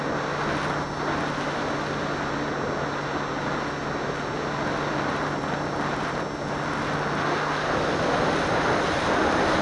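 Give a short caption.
Seawind amphibious plane in flight, heard from a camera on board: its motor and propeller drone steadily under a rush of wind over the airframe.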